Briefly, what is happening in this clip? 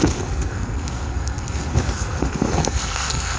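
Shichirin clay grill being tended and fed pine cones: a few clattering knocks.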